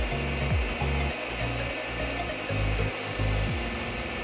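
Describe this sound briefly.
Electric stand mixer running.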